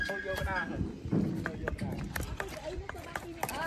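Voices talking briefly in the background near the start, then a run of irregular sharp clicks and knocks through the rest.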